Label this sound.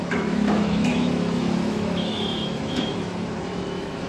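spatula on pan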